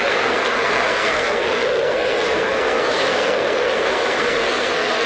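Tracked excavator's diesel engine running, heard as a loud, steady roar that overloads the recording.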